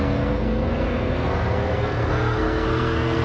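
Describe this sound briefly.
A pickup truck's engine revving hard and held high during a burnout, with tyres squealing.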